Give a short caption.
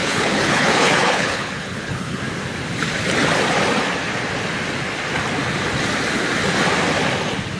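Small waves breaking and washing up over a sandy shore.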